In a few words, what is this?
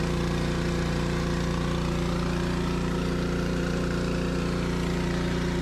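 hum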